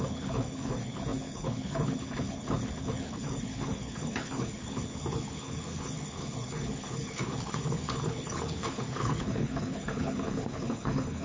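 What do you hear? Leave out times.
Electric meat grinder running while it crushes sticks of coloured chalk into crumbs, a steady motor hum under a continuous gritty crackle of breaking chalk.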